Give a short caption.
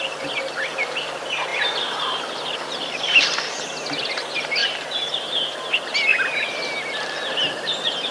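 Wild birds calling and chirping, many short calls overlapping, with a few louder sharp calls standing out. Under them runs a steady outdoor background hiss with a faint low hum.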